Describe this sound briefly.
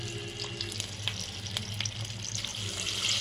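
Spice-coated boiled potato pieces sizzling as they go into hot oil for deep frying.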